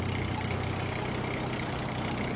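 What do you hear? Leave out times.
Diesel tractor engine sound running steadily.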